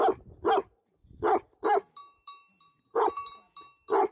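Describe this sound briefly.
Young black-and-tan livestock guardian dog barking in quick runs of three to five barks, with short pauses between the runs.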